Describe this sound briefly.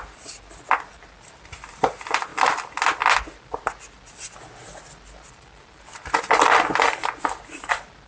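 Lumps of dry sand-cement crushed and crumbled by hand, gritty crunching and crackling with sand trickling through the fingers, in several bursts separated by short pauses.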